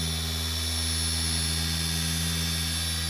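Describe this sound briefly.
Corded electric orbital polisher running steadily with a foam pad against a car's painted deck lid, cleaning off residue. It gives an even motor hum with a high whine over it.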